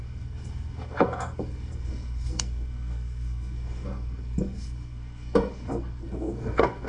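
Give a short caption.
Hand tools clinking and knocking on metal at a car's transmission case: a socket and long-handled wrench being fitted to and worked on the transmission drain plug.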